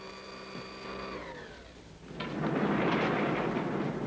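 Elevator's steady electric whine falls in pitch and dies away as the car comes to a stop. About halfway through, a louder rushing hiss follows as the elevator doors slide open.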